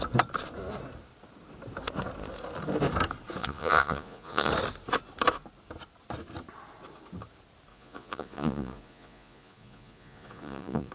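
Close handling noise: irregular clicks, knocks and rustling as the camera mounted on the velomobile's fairing is moved and re-aimed, with quieter gaps in between.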